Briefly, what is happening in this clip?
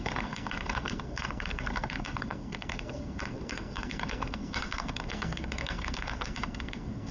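Typing on a 60% mechanical keyboard built with vintage Cherry MX Black linear switches and tall sculpted MT3 keycaps: a steady stream of key presses.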